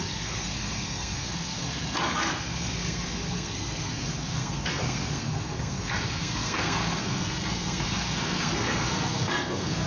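Steady workshop machinery hum with a hiss, broken by a few sharp metal knocks, one about two and a half seconds in and several near the end.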